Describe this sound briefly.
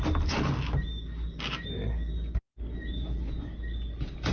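Chef's knife cutting through lionfish on a plastic cutting board: irregular knocks and thunks as the blade strikes the board, with a low steady hum underneath.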